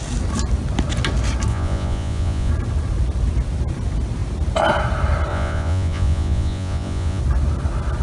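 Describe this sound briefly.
Used engine oil pouring in a steady stream from the oil pan's drain hole into a milk pail, heard as a faint soft splashing.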